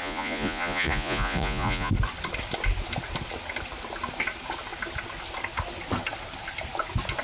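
Hot-spring water trickling and splashing as it runs out of a rock crevice over stones, with a few soft thumps about one, two and three seconds in.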